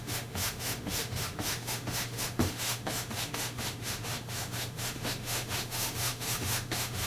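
A 2-inch household wall-painting brush scrubbing paint onto a stretched canvas in quick back-and-forth crisscross strokes, a scratchy bristle-on-canvas rasp repeating several times a second.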